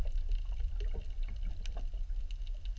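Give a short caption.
Underwater sound of the sea: a low rumble of moving water with scattered sharp clicks and crackles.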